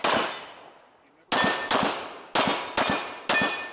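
A CZ pistol firing about seven shots, one shot, then a pause of about a second, then a quick string of six, with steel targets ringing after several of the hits.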